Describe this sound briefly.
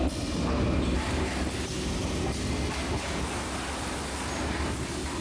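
Pneumatic automatic case erector and carton conveyor line running: a steady machine din with hissing air and occasional knocks as cartons are formed and pushed along the rollers.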